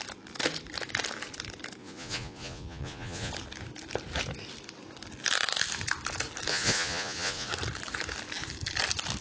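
Crinkling and crackling of a black plastic bag being squeezed and pulled by hand as it is worked open. The crackle gets louder and denser from about five seconds in.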